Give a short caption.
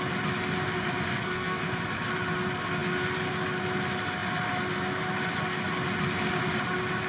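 Farm machinery at a corn-silage harvest running at a steady, unchanging speed, with a constant whine over the engine noise.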